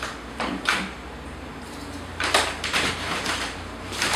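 A few short, soft rustles and knocks of movement and handling, scattered irregularly with a cluster of them in the middle.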